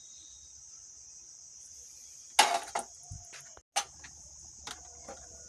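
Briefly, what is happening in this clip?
Crickets chirping steadily in the background.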